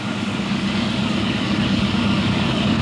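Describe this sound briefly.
Norfolk Southern diesel locomotive hauling a slow oil train, its engine rumble steadily growing louder as it approaches.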